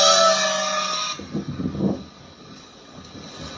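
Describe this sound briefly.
Soundtrack of drone footage playing from a TV speaker: a steady hiss with a high whine.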